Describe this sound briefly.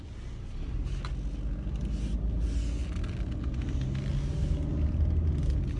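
Car cabin noise while driving.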